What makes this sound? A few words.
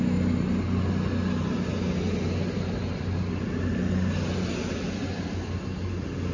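diesel train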